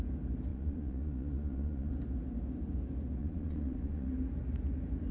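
Tugboat's diesel engine running under load while manoeuvring, a steady deep rumble, with a few faint clicks and a brief hiss near the end.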